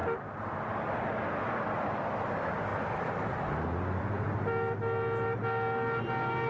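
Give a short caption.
Road traffic at an intersection: car engines and tyres running steadily.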